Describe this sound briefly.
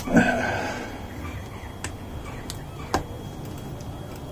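Separate metallic clicks and knocks of hand tools and loose bolts while the crankcase bolts of a Yamaha XJ650 engine are undone.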